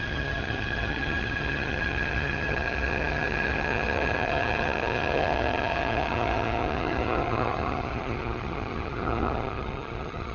Taipei Station, Zhongzheng District - in the MRT stations